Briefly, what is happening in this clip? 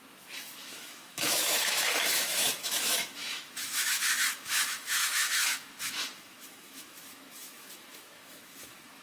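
Floury hands working bread dough on a wooden cutting board.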